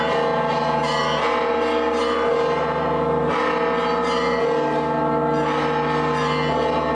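Church bells of the Church of the Holy Sepulchre pealing, many bell tones overlapping and hanging on, with fresh strikes every second or two.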